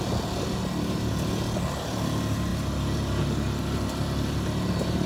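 Engine of a small side-by-side utility vehicle running steadily while it drives, a low even hum.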